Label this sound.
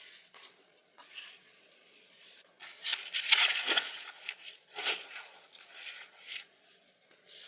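zipper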